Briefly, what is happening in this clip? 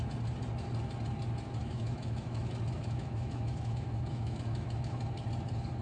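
Diesel-electric locomotive engine idling steadily, a constant low hum with an even throb, as the locomotive is turned on a hand-pushed turntable.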